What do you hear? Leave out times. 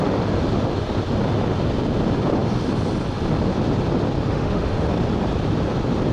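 Wind rushing over the microphone of a camera on a moving motorcycle, a steady loud roar of air with road and engine noise underneath.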